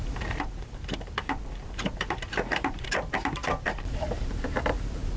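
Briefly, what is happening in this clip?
Light plastic clicks and knocks from a hand-operated oil pump and its plastic quart bottles as gear oil is pumped into a motorhome's rear differential.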